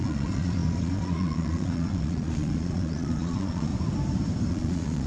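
Steady low outdoor rumble, with a faint steady high whine above it.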